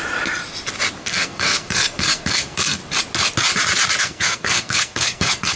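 Paintbrush scrubbed back and forth on a paper towel in quick scratchy strokes, several a second, working the silver paint off the bristles.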